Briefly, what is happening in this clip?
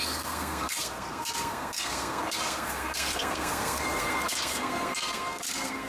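Cut Vienna sausages sizzling on a flat steel griddle, with metal spatulas scraping and clacking against the griddle over and over as they turn and toss them.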